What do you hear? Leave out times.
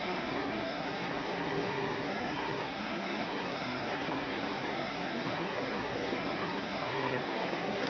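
River water rushing over and between boulders in shallow rapids, a steady unbroken rushing.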